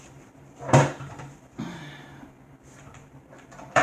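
One sharp clack about a second in, then softer knocks and a click near the end: a hard object being handled and set down on a surface.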